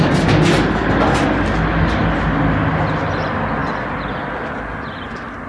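A vehicle passing by, its noise fading away steadily over several seconds, with a few faint bird chirps.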